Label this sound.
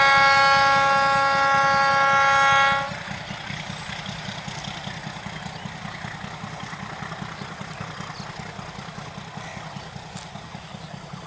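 train horn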